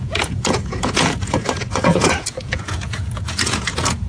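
Irregular metallic clinks and light knocks of metal parts and tools being handled while a starter motor is worked back into place on a 2008 BMW 535i.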